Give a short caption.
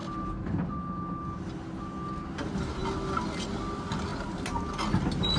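2006 Kobelco SK250LC crawler excavator travelling on concrete: steel tracks clattering over the Mitsubishi six-cylinder turbo diesel, with the travel alarm beeping repeatedly at one pitch.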